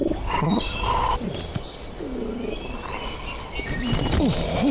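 Forest ambience with birds chirping and whistling throughout, and a few short, low falling vocal grunts near the start and again about four seconds in.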